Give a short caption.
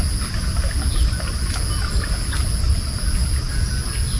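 Steady outdoor background: a low rumble under a continuous high-pitched whine, with a few faint clicks.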